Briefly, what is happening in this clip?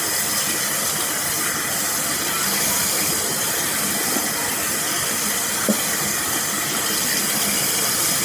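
Tap water running steadily into a bathroom sink.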